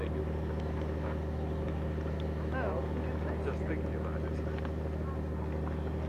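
A steady low hum with even overtones, unchanging throughout, like a machine or engine running, with brief snatches of people's voices about three seconds in.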